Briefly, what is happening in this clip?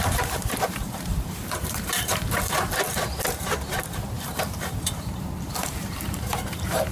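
Irregular light clicks and taps as a hand handles a steel wheel clamp locked onto a car wheel, a few slightly louder knocks among them.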